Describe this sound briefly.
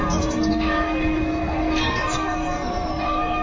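Church bells ringing: several strikes, each leaving long overlapping ringing tones.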